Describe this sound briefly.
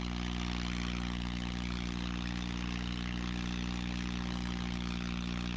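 Swaraj 855 FE tractor's three-cylinder diesel engine running hard at a steady pitch while pulling two disc harrows through soil under heavy load.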